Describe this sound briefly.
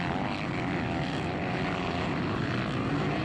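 A large pack of off-road dirt bikes running hard together, their engines blending into one loud, dense, steady din of many motors at once.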